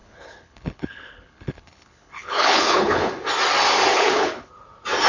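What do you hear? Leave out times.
Three people blowing up party balloons by mouth.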